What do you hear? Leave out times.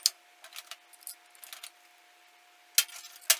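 Irregular clicks, knocks and light rattles of plastic and metal parts as a McCulloch Pro Mac 605 chainsaw is put back together by hand (guide bar, chain and covers fitted), over a faint steady hum.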